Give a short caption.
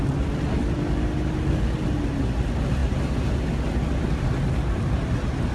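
Straight-six engine of a 1998 BMW E36 M3 sedan heard from inside the cabin at track speed, over road and wind noise.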